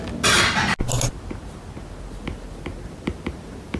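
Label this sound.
stylus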